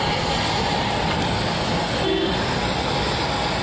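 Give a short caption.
Steady engine noise with a strong hiss, from aircraft and military vehicles on an airport apron.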